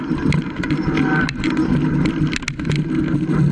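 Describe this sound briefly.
Mountain bike ridden fast over a rough grassy and dirt trail, recorded by a GoPro on the bike: rattles and knocks from the bike over bumps, over a rumble of tyres and wind.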